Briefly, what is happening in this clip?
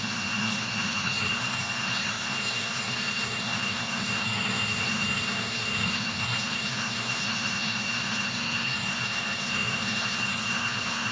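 Rolls-Royce Tyne turboprop engines of a Vickers Vanguard (Merchantman) airliner running steadily: a high steady whine over a low drone and rushing noise.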